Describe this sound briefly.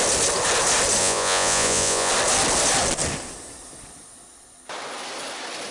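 Electric ICE 2 high-speed train passing directly over a camera placed between the rails: a rushing noise builds.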